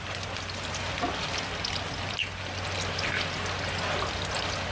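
Bacon frying over low heat in a pan, a steady sizzle with many small crackling pops of spitting fat. A sharper crack about two and a half seconds in as an egg is broken on the bowl.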